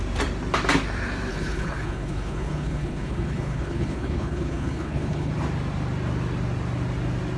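Steady low machine hum, with two sharp knocks about half a second in and a short high squeak just after them.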